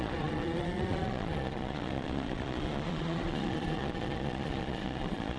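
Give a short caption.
Onboard sound of a shifter kart's two-stroke engine pulling the kart along at low speed. Its pitch climbs steeply in about four short rises and sinks back or holds steady between them.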